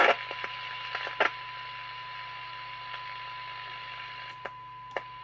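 CB radio receiver audio on a monitor loudspeaker: a steady 1 kHz test tone from the signal generator over receiver hiss and mains hum. A few sharp clicks, loudest about a quarter second in, another about one and a half seconds in, and two faint ones near the end.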